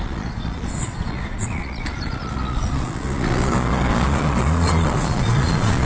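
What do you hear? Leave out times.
Outdoor park ambience.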